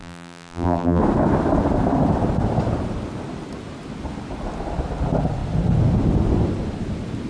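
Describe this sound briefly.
Thunder: a low rumble.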